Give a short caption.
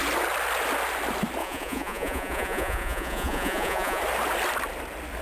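Ocean surf: waves washing in and drawing back.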